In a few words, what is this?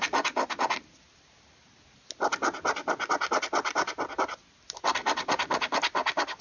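scratchcard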